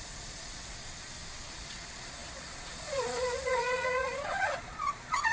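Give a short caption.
Electric waffle iron cooking with its lid closed: a steady faint hiss of steam.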